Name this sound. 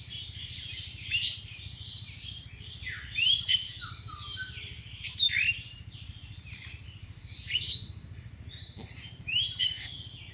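bird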